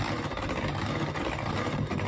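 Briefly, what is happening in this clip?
Electric hand mixer running steadily, its beaters whirring through thick pound cake batter of butter, sugar and eggs, with a few short knocks along the way.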